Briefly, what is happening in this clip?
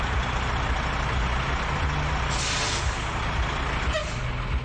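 Big-rig diesel engine idling with a steady low rumble.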